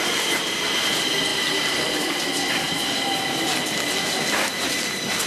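Rail vehicle running beside a station platform: a steady rumble with a constant high-pitched whine of several held tones.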